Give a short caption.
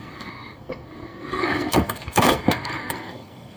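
A 13 mm wrench straining on a stuck oil pan drain plug.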